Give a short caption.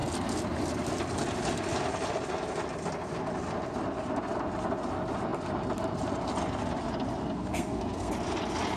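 Automatic car wash heard from inside the car's cabin: water spraying and beating on the roof and windows in a steady rush, with many small slaps and clicks.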